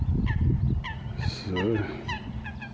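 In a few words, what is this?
bird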